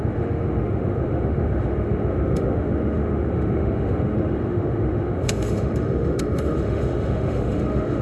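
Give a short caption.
Steady low rumble with a faint hum.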